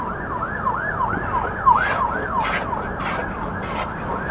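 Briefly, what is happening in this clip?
Emergency-vehicle siren in yelp mode.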